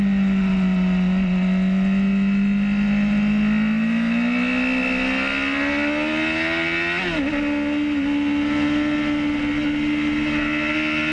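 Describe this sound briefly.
Sport motorcycle engine at high revs, recorded onboard while lapping a track: its note sinks and climbs with the throttle.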